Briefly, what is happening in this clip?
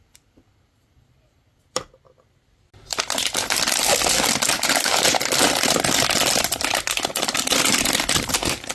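Plastic wrapping crinkling and tearing as small blind-box toy pieces are unwrapped, in two long stretches.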